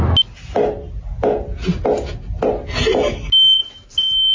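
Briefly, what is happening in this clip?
A cat meowing.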